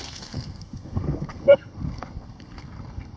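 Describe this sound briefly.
Wind buffeting the microphone.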